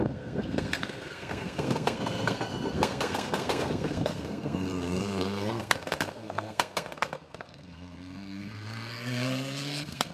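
Mitsubishi Lancer Evolution rally car's turbocharged four-cylinder engine working through a chicane on a wet stage. The revs rise and fall between gear changes, with many sharp exhaust cracks and pops off the throttle. The engine pitch climbs again near the end as the car accelerates away.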